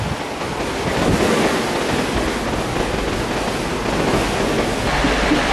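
Ocean waves rushing along the hull of a cruise ship at sea, with wind buffeting the microphone.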